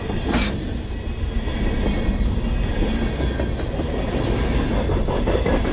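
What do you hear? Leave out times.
Freight train cars rolling past on steel rail, a steady loud rumble of wheels that swells and eases.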